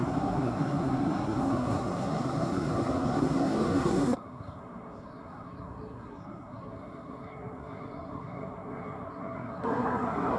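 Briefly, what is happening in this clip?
Bombardier Flexity 2 trams running on the tramway, with motor hum and the clicks of wheels on rail joints.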